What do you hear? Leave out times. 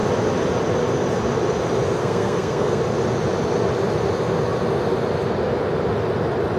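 Steady rushing noise and hum of a train standing at a station platform.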